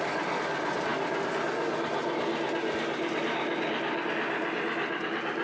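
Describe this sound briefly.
Three-rail O-gauge model steam locomotive and its auto-loader freight cars running past close by on the track: a steady rolling sound of metal wheels on the rails with motor hum.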